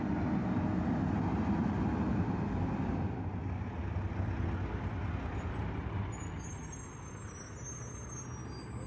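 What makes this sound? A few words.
garbage truck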